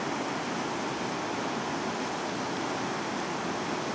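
Steady roar of rushing water pouring through the dam's outflow, a constant even noise with no breaks.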